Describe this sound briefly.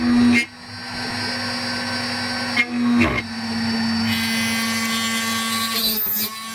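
CNC machine spindle running steadily, peck-drilling aluminium plate with a cobalt stub drill bit.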